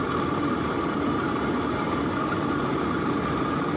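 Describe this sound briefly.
Commercial kitchen machinery running with a steady, loud, even drone that does not change.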